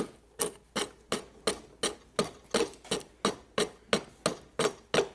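A large wood chisel, pushed by hand, chipping out the waste between saw kerfs in a lumber rail. It makes an even run of sharp cracks, about three a second.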